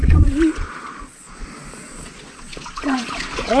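A barramundi splashing and thrashing in shallow water as it is released by hand, loudest in the first half-second, then only a faint water sound.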